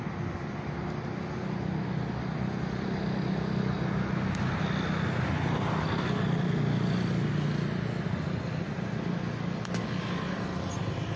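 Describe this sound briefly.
Street traffic running past.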